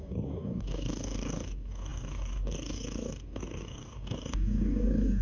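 Domestic cat purring, the rumble swelling and fading with each breath about once a second, breaking off and resuming abruptly twice.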